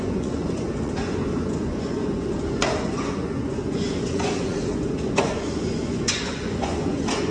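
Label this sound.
taping knife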